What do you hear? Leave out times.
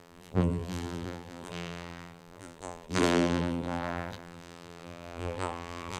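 Freight lift doors closing.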